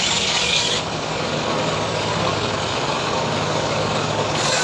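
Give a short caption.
Homemade engine-driven circular saw bench ripping hardwood planks.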